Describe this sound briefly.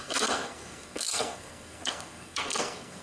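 Socket ratchet clicking in short runs as the bolts on the motor's end bell are tightened.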